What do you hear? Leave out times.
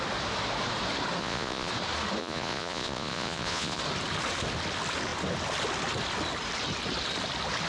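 River water rushing and splashing around a packraft, with many small irregular splashes.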